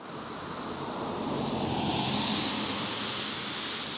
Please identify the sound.
Sound effects > Vehicles
tampere car28
vehicle, automobile, car